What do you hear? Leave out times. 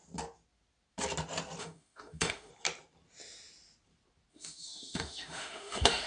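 Plastic Lego bricks clicking and knocking as they are handled and pressed together on a table.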